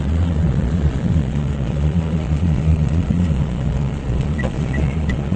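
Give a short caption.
Rain falling on a Toyota Wigo hatchback, heard from inside the cabin over the steady low rumble of the car driving on a wet road.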